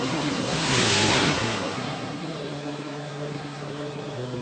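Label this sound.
wave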